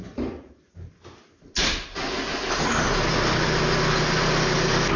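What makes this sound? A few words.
track loader engine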